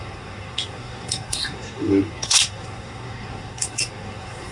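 Tools being handled on a tailor's cutting table: a handful of short, sharp clicks and taps at irregular intervals, the loudest about two and a half seconds in, over a faint steady low hum.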